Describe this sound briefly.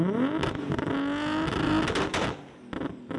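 Mk4 Toyota Supra's 2JZ straight-six revved hard while parked. There are three long revs that climb, hold near the top and drop back, with a few quick blips between them. Sharp exhaust pops and cracks come as the revs fall.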